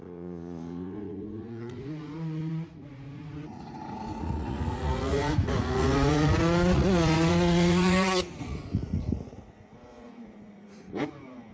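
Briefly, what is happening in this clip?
Yamaha YZ125 two-stroke dirt bike engine being ridden hard.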